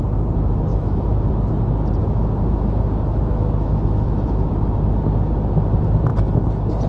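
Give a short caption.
Hoofbeats of a show jumper cantering on a sand arena, over a steady low background rumble.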